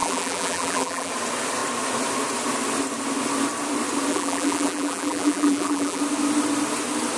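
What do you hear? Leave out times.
Filtered water pouring steadily from a plastic Alkanatur filter jug into a glass bottle, a continuous gush.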